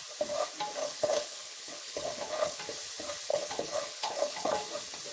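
Wooden spatula stirring and scraping chopped onions, curry leaves and garlic paste sautéing in hot oil in a pan, in quick irregular strokes over a steady sizzle.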